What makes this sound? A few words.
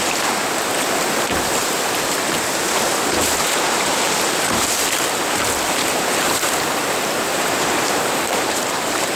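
water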